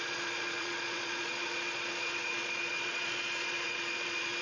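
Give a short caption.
Electric meat grinder running, its motor making a steady whine while it pushes food through the cutting plate.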